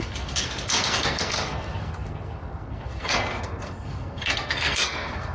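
Metal clanking and rattling of a welded-wire dog-kennel gate as its latch pin is worked, in three short bursts of rattles.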